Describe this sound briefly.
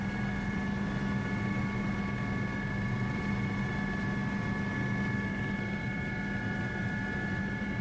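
Helicopter heard from inside the cabin in flight: a steady low drone from the engine and rotor, with a steady high whine over it.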